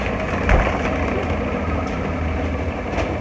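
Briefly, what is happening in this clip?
A steady low hum.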